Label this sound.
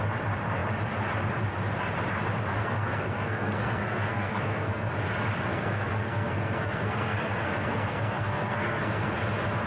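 diesel locomotive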